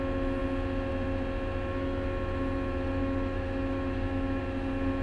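Cat small wheel loader's diesel engine held at high idle while the hydraulics lift the loaded bucket, heard inside the cab: a steady, even hum with several steady tones layered over it.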